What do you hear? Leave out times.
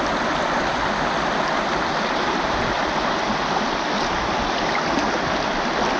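Shallow river flowing steadily over a gravel and stone riffle.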